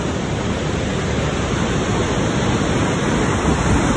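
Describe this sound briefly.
Rushing water from a waterfall pouring and whitewater churning over rocks: a steady, even rush.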